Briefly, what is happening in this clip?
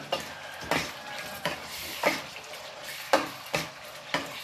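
Pork pieces sizzling in soy sauce in a nonstick pot while a plastic spatula stirs and turns them, with irregular clicks and scrapes of the spatula against the pot.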